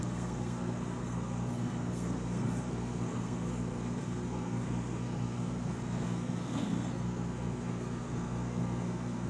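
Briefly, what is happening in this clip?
A steady electrical hum from a running appliance, with three sharp knocks.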